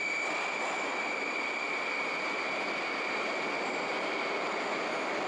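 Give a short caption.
81-760/761 "Oka" metro train pulling away along the platform: steady rumble of wheels on rails with a high, steady whine over it.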